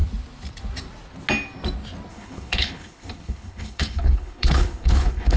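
Metal clinks and knocks from the head and cylinder of a small motorized-bicycle engine being unbolted with a tube spanner and worked loose by hand: irregular taps, one ringing briefly, with a run of louder knocks in the second half.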